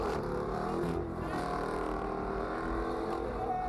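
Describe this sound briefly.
Car engine revving hard and unevenly, its pitch rising and falling, as the car spins doughnuts with its rear tyres smoking.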